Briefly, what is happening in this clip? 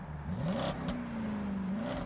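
Night street ambience.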